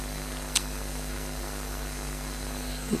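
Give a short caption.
Steady electrical mains hum with a light hiss, broken by two sharp computer mouse clicks.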